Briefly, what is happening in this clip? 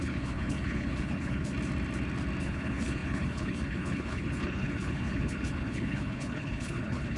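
Single-cylinder diesel engine of a two-wheel walking tractor (power tiller) running steadily as it works a trailer through deep mud, with a fast, even beat.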